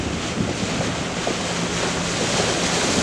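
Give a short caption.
An off-road 4x4 driving through a flooded trail toward the microphone: a rushing, splashing wash of water from its tyres over a steady low engine hum. The wash grows louder as the vehicle nears, is loudest as it passes.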